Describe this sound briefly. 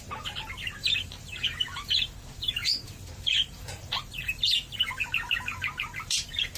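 Budgerigar warbling and chirping.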